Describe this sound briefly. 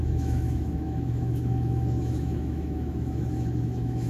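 Steady low hum and rumble of room background noise, with a thin steady whine above it.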